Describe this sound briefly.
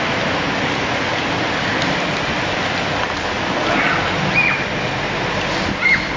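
A steady rushing noise.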